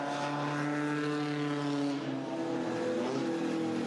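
Pre-1935 Bugatti Grand Prix racing car driving past under power, its engine note steady at first. About two seconds in the note breaks and changes pitch, then climbs again.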